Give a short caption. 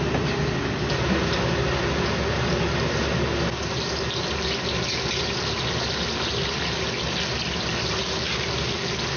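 Steady kitchen hiss of a wok range with a tap running.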